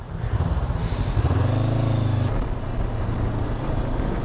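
Motorcycle riding with its engine and steady wind and road noise. About one and a half seconds in, the engine note swells briefly and then drops away abruptly, as at a throttle change or gear shift.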